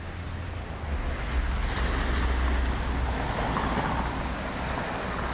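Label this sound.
road traffic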